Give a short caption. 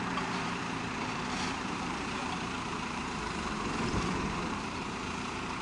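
Caterpillar backhoe loader's diesel engine running steadily while it digs.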